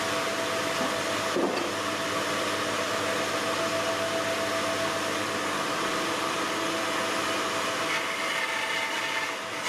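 Band saw running steadily, its blade cutting the outline of a viola plate out of a wooden board.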